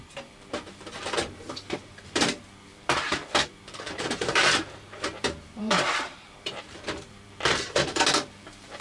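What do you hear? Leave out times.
A squeaky chair creaking and squeaking as the person sitting in it shifts and reaches, mixed with scattered clicks and rustles of things being handled.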